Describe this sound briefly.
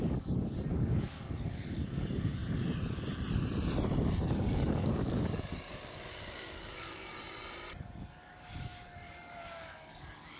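Radio-controlled Cessna 337 Skymaster model plane in flight: a steady propeller drone whose pitch drifts up and down as it passes and flies away.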